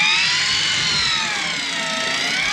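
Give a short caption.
Miya Epoch VR-900 12-volt electric fishing reel's motor whining as it winds line in.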